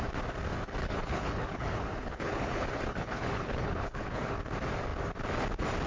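Heavy wind noise on the microphone of a Suzuki scooter riding at about 80 km/h, gusting unevenly, with a faint steady hum of the engine and tyres underneath.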